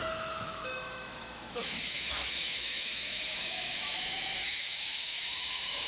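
JR West 223 series electric train departing: a loud steady hiss starts suddenly about two seconds in, under a faint motor whine that rises in pitch as the train gathers speed.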